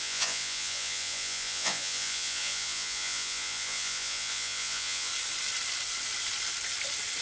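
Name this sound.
stirring fork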